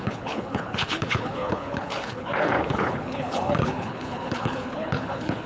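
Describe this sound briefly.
A basketball bouncing repeatedly on pavement in irregular sharp thuds.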